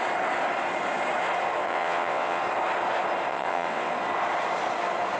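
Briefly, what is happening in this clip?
Union Pacific double-stack intermodal train's container cars rolling steadily along the rails, an even rumble of wheels and cars.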